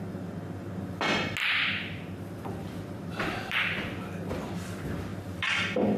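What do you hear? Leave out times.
Snooker balls knocking on a table.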